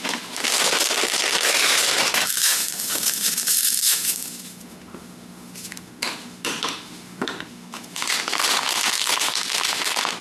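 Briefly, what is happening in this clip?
Plastic food packaging crinkling and rustling in several long stretches, with scattered light clinks of a ceramic spoon against a bowl between them.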